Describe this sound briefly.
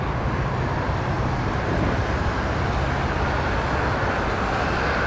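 Road traffic passing on a city street.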